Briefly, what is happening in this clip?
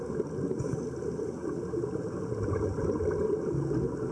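Muffled underwater bubbling and low churning rumble, heard through a submerged camera, as air streams out of sea-walker diving helmets fed by hoses.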